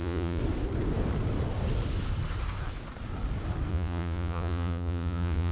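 Air rushing over the camera microphone as the skier moves downhill, a heavy low buffeting, with the hiss and scrape of skis turning over chopped-up, tracked snow.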